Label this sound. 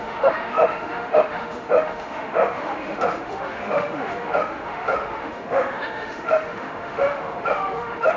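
dog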